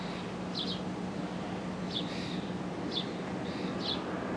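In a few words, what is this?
bird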